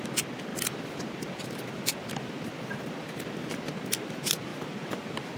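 Dry twigs and sticks clicking and snapping as they are laid into a stone fire pit to build a fire, a dozen or so sharp separate cracks. Behind them, the steady rush of river water.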